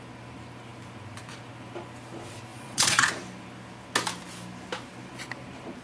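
Handling noises on a desk: a loud scraping rustle about two and a half seconds in, then a few sharp clicks and taps as a small iPod nano is set down among the desk items, over a steady low hum.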